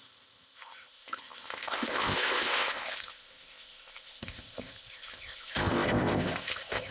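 A large hooked bass thrashing and splashing at the surface beside the kayak as it is played on the rod, in two loud bursts about one and a half seconds in and about five and a half seconds in, with smaller splashes between.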